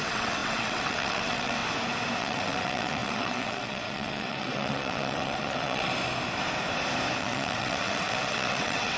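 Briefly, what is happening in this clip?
Motorboat engine running steadily at speed while towing, with rushing water from the wake. The engine's pitch wavers slightly up and down.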